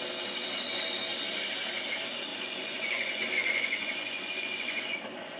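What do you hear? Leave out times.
Bandsaw running and cutting through a block of redwood, growing louder in stretches as the blade bites into the wood.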